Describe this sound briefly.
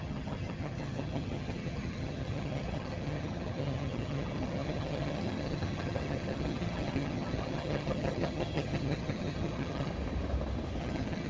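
Freight train cars rolling past close by: a steady rumble of steel wheels on rail with a dense run of wheel clicks, as a mixed string of flatcars, tank cars and covered hoppers goes by.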